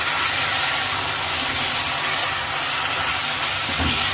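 Sliced carrots, green capsicum and onion frying in a thick tomato base in a non-stick pan, with a steady, gentle sizzle.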